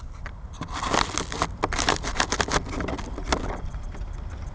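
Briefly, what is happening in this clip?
Handling noise picked up by a small onboard camera on an RC model plane.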